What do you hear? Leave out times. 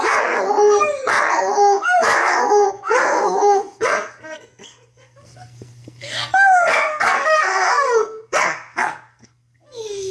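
Young black wolfdog (wolf hybrid) howling: a run of long howls, each sliding down in pitch.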